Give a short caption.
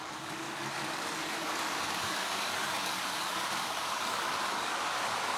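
Accurascale Class 92 model locomotive and its train of rolling stock running along the model railway track.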